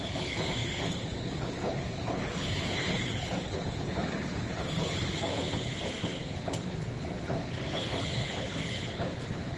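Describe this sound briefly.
ERP 900 fridge compressor cutter running, spinning a sealed compressor shell against its cutter.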